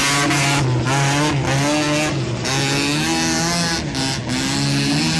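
Opel Astra race car's C20XE 2.0-litre 16-valve four-cylinder engine revving hard, its pitch climbing and dropping several times with throttle and gear changes.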